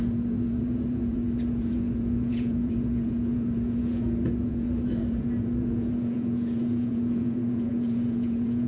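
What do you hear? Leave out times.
Steady hum of running kitchen machinery, such as the conveyor pizza ovens, with one strong low tone and a rumble beneath. Scattered light clicks and knocks come from work at the counter.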